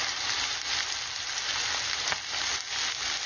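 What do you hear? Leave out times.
Thinly sliced onions frying in hot oil in a wok.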